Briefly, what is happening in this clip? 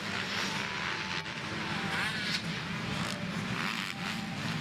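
Motocross dirt bike engines racing around a dirt track, their pitch climbing and dropping repeatedly as riders rev through the corners and jumps.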